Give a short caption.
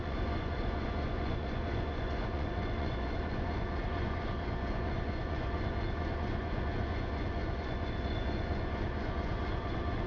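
Diesel engine of a Metra commuter locomotive running steadily while standing, a constant low drone with steady whining tones above it.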